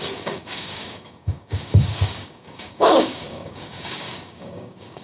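A short breathy sound about three seconds in, over a steady hiss, with a soft low thump a second before it.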